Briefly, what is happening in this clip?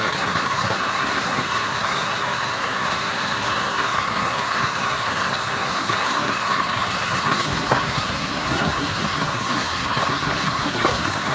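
Motorcycle engine running steadily under way, mixed with a continuous rush of wind and road noise.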